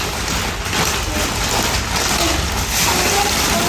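Metallic foil gift wrap crinkling and rustling as it is torn and pulled open by hand, irregular and uneven in loudness.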